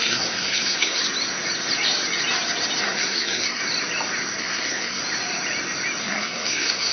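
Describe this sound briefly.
Steady high-pitched insect trilling, with many small bird chirps scattered over it throughout.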